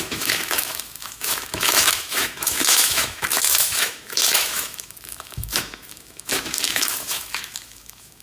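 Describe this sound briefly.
Glossy slime full of foam beads being stretched, folded and squeezed by hand: wet crackling and squishing in irregular bursts.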